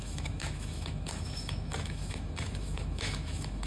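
An angel card deck being shuffled by hand: a run of quick, irregular card clicks, with two sharper snaps in the last second.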